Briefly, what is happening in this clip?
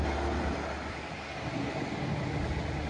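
Diesel railcars at a station platform.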